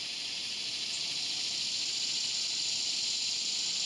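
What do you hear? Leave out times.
Swamp cicada (Neotibicen tibicen) calling.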